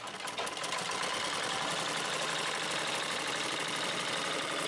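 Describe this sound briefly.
Domestic sewing machine stitching an elastic waistband, fabric stretched as it feeds.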